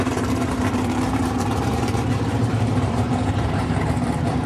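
Ford 2.3-litre turbocharged four-cylinder engine with a Holset HX35 turbo and an Esslinger roller cam, idling steadily at an even pitch.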